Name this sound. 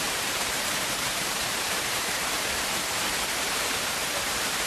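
background noise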